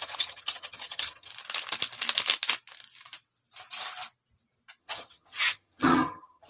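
Plastic seasoning packet crinkling and tearing as it is opened and handled: a dense rustle for the first few seconds, then short scattered rustles.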